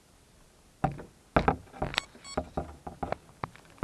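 Handling noise: a run of irregular sharp clicks and knocks from hands gripping and moving the camera and the RC gear, starting about a second in.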